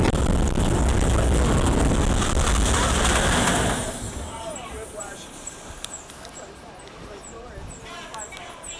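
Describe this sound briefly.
Loud, steady rush of wind on the microphone and rumbling running gear of an Arrow Dynamics suspended roller coaster train in motion, heard from a rider's seat.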